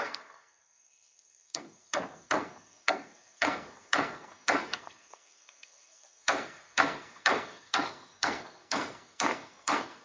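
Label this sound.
wood strikes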